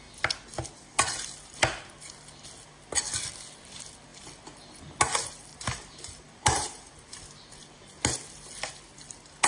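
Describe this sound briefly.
A metal spoon stirring and mashing a soft potato-and-chicken mixture in a stainless steel bowl, clinking and scraping against the bowl at irregular intervals.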